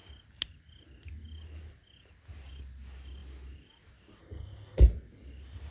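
Night insects chirping steadily, short high chirps about two a second, over a low on-and-off rumble. A sharp click comes near the start and a loud thump about four and a half seconds in.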